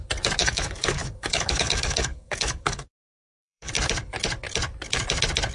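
Typewriter keys striking in quick runs of sharp clicks, with a silent pause of under a second about halfway through. The typing goes with text appearing letter by letter on screen.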